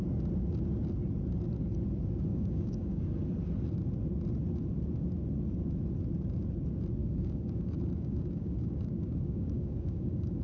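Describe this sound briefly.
Cabin noise inside a Boeing 737-800 rolling along the ground: a loud, steady, low rumble from its CFM56 engines and wheels, which rises sharply just as it begins.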